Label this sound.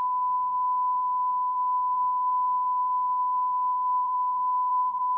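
test tone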